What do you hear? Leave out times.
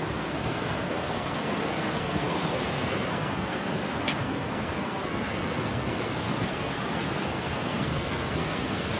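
Flash-flood water rushing down a rocky desert gully.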